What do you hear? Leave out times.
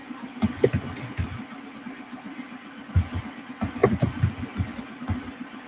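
Keystrokes on a computer keyboard: several quick bursts of typing clicks with short pauses between.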